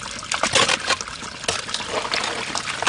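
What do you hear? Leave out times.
Muddy water trickling and pouring through a channel cut in a mud bank, with a hoe chopping into the wet earth.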